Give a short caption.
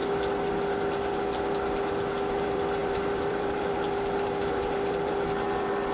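Steady machine hum with a constant low tone, overlaid by faint, scattered clicks of a computer keyboard as entries are deleted one by one.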